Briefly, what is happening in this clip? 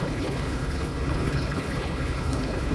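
Dishwasher running through its wash cycle: a steady motor hum under rushing, sloshing water, with low moaning tones that rise and fall now and then.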